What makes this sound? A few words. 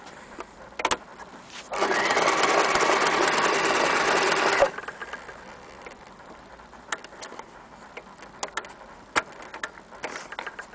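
sewing machine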